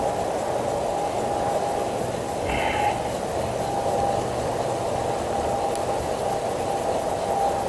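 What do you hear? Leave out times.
Steady wind noise rushing over the microphone, with a couple of faint clicks from handling the antenna connector parts.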